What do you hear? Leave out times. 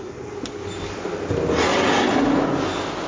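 A handleless hinged access panel over a pipe riser is swung shut. There is a rustle of movement.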